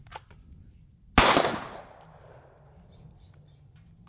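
A single pistol shot about one and a half seconds in, its echo dying away over about half a second.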